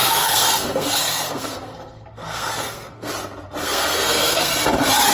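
Six-wheel brushless robot drivetrain (Castle 2028 motors through Banebots P8X gearboxes) driving across concrete: a loud gritty rush from motors, gears and wheels. It starts abruptly, surges and drops out briefly a few times about two to four seconds in, then runs hard again.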